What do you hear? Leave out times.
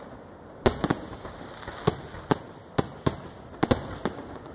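Fireworks display.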